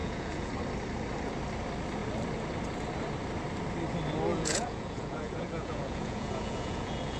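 Steady outdoor background noise of running vehicle engines mixed with indistinct voices, with one sharp click about four and a half seconds in.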